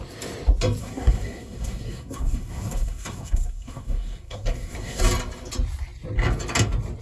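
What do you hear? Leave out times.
Hand-work at a gas boiler's control valve: irregular metallic clicks, taps and scrapes of a flare wrench and fittings as the copper thermocouple line is routed and its nut tightened into the valve.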